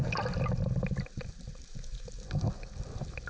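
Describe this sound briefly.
Muffled underwater sound.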